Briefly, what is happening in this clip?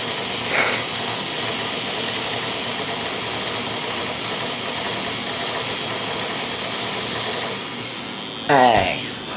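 A small battery-powered toy spider's motor and gears whirring steadily as it crawls, with a high-pitched whine over a faint low hum.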